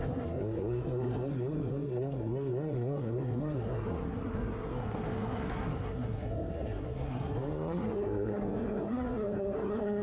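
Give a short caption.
Kawasaki 550SX stand-up jet ski's two-stroke engine running under throttle.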